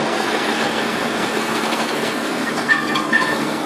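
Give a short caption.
An FS ALn 668 diesel railcar running past.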